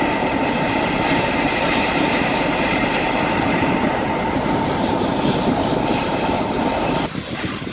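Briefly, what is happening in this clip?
Diesel locomotive hauling a train past at close range: a steady engine drone with a steady high tone, and wheels running on the rails.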